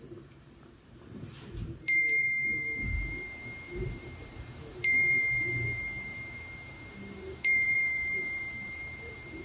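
Mobile phone text-message notification dinging three times, roughly three seconds apart: each a sudden clear ding that rings on and slowly fades. It signals a string of incoming texts.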